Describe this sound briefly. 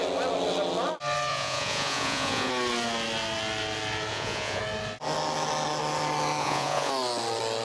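Engines of large radio-controlled model warbirds flying by, the pitch dropping each time a plane passes.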